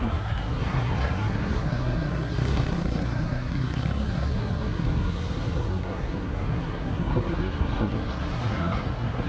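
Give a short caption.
Honda ADV 150 scooter's single-cylinder engine running steadily while riding slowly in traffic, with wind rumble on the microphone.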